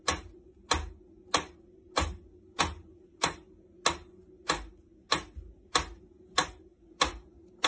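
Mechanical pendulum metronome ticking steadily, about one and a half ticks a second.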